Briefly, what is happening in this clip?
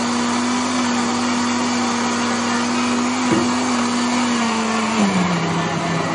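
Electric blender running steadily, blending krueo ma noy leaves with water.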